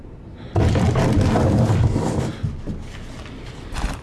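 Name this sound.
rustling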